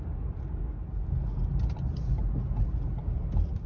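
Car cabin noise while driving: a steady low rumble of engine and tyres from inside the car, with a few faint knocks around the middle.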